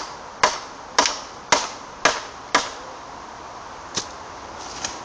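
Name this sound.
froe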